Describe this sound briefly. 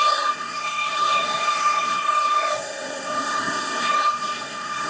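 CNC router spindle whining steadily at a high pitch as its bit cuts relief carving into a wooden panel, with a hiss of chips being thrown.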